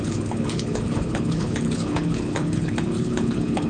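Bicycle freewheels ticking steadily as road bikes are wheeled along on foot, with scattered sharp clicks throughout.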